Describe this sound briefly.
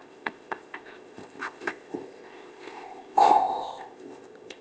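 A cat's paw and nose knocking and tapping on window glass.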